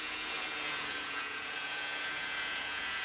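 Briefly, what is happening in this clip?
Corded angle grinder with a thin cutting disc running and cutting through a polyester wall panel: a steady motor whine over grinding noise.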